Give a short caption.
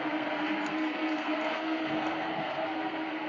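Aircraft engines running at an airfield.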